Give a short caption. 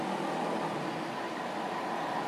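Network Rail test train, top-and-tailed by two Class 73 electro-diesel locomotives, passing close by with a loud, steady running noise of wheels on the rails.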